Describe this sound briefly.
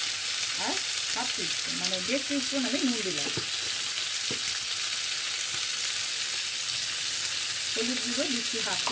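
Chopped vegetables (cauliflower, pumpkin, potato and beans) frying in hot oil in a nonstick pan with a steady sizzle, turned now and then with a plastic spatula.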